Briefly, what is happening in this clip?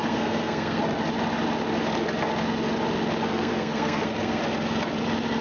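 John Deere 650 compact tractor's three-cylinder diesel engine running steadily under load while its bush hog rotary cutter chops and crunches through dense overgrown brush.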